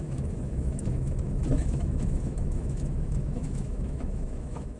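Steady low rumble of a vehicle's engine and tyres as it drives along a paved road.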